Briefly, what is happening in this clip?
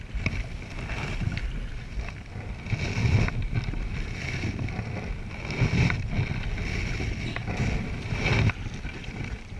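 Paddling a Selway Fisher Wren canoe: a single-blade paddle dips and pulls through the water in repeated strokes, with splashing and water washing along the hull.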